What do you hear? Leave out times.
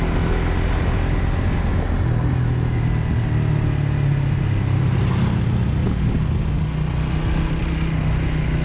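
Suzuki GSX-R150's single-cylinder engine running under the rider, its pitch rising and falling several times as the throttle opens and closes, over the steady noise of the surrounding motorbike traffic.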